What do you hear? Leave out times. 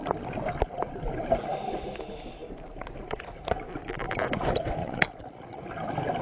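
Scuba diver breathing through a regulator, muffled through the camera's waterproof housing.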